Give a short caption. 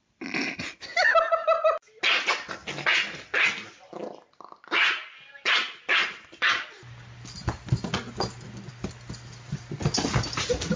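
Dogs barking and growling in separate bursts.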